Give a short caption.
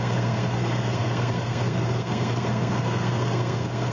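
Steady low hum with an even background hiss, with a few faint clicks as a metal vernier caliper is handled.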